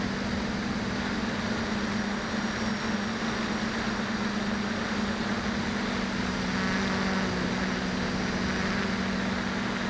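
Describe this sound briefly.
DJI F450 quadcopter's four electric motors and propellers humming steadily in flight, heard close from the camera mounted on the frame, with a thin high whine above. The hum's pitch shifts slightly a few times as the throttle changes.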